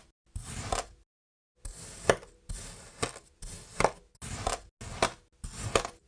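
Knife slicing down through packed kinetic sand: a gritty, crunchy scrape with each cut, ending in a sharp click. About nine cuts at roughly one a second, with a brief pause about one and a half seconds in.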